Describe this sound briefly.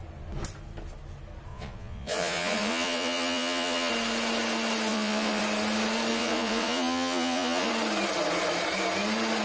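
Electric mixer grinder grinding soaked urad dal dry, with no water added, into a thick paste.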